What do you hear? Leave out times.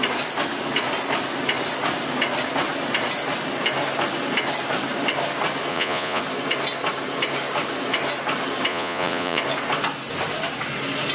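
Automatic wire mesh welding machine running, its row of electrodes spot-welding the cross wires with a continuous sizzling crackle and many sharp clicks over a low steady hum.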